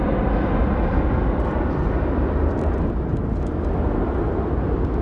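Jet airliner engines running as the aircraft rolls along the runway: a loud, steady rumble with a hiss on top that slowly fades.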